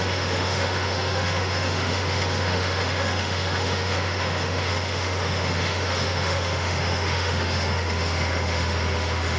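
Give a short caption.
Borewell drilling rig running steadily under load: a constant low engine drone with a continuous rushing hiss as muddy water and cuttings spray out of the bore around the drill pipe.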